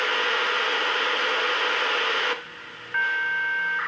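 Aiwa AR-158 portable radio's speaker on the unsquelched VHF public service band, receiving a data transmission: a loud hissing burst lasting about two and a half seconds that cuts off sharply, then after a short gap a steady chord of high tones for about a second.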